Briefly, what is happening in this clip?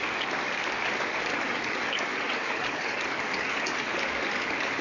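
Large audience applauding steadily, a dense, even wash of clapping.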